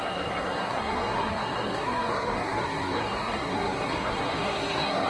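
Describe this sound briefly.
Steady city background noise.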